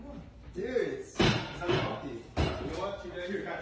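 Two loud thumps about a second apart, like a kitchen door being banged shut, with voices talking around them.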